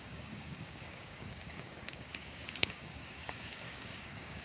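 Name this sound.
birds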